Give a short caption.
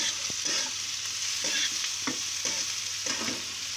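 Crickets frying with onions and kamias in a pan, a steady sizzle. A slotted metal spatula scrapes and clinks against the pan at irregular moments as the mix is stirred.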